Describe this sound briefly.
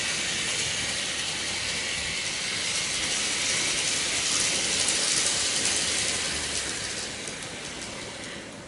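N-gauge model of an Osaka Municipal Transport 60 series train running on the layout track.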